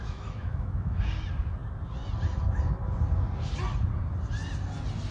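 Steady low wind rumble on the microphone, with short harsh bird calls repeating about once a second over it.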